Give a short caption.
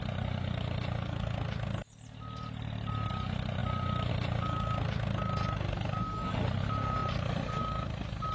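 Tractor engine running steadily.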